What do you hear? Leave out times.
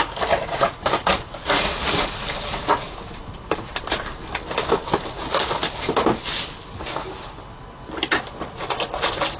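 Foil trading-card packs crinkling as they are handled and torn open, with the card box and cards being handled: an irregular run of sharp crackles, rustles and clicks.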